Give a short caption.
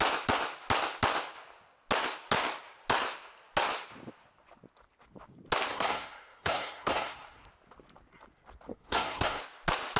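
Glock 17 9mm pistol fired during a timed stage run: about two dozen sharp shots in quick pairs and strings of three or four.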